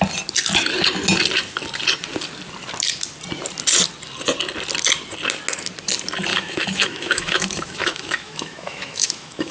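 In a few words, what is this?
eating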